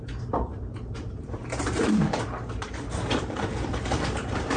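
Close-up chewing of a crunchy mouthful, a dense run of rapid crunches starting about two seconds in, with a single click shortly before.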